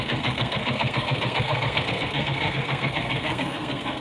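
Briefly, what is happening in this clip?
Small single-cylinder diesel engine of a homemade 'ledok' dump truck chugging steadily as the truck drives with a bed full of sand.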